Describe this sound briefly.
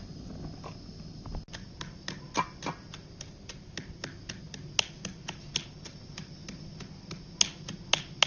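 Walnut kernels being crushed in a small stone mortar with a stone pestle.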